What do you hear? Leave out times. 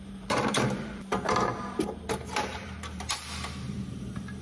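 A knife knocks on a wooden cutting board as raw chicken is sliced, in a cluster of sharp knocks and clicks.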